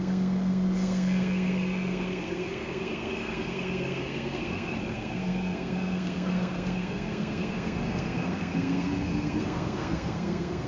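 SMRT C151 metro train pulling out of the station and gathering speed. A short hiss about a second in, then a steady high whine, and a lower motor tone that climbs in pitch as the train accelerates.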